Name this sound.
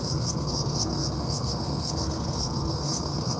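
cicada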